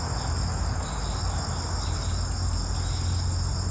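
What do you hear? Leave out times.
Evening insect chorus: steady, unbroken high-pitched trilling.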